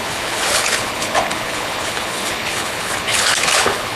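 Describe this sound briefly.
Rubber-soled sneakers scuffing and tapping on a hardwood floor as the wearer steps and turns, a handful of short scuffs spread out.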